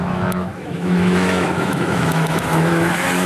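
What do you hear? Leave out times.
Rally car engine running hard at high revs, its pitch stepping up and down.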